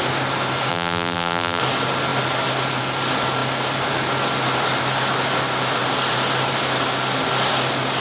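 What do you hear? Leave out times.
A steady low machine hum with a faint high whine, under an even hiss, holding the same level throughout.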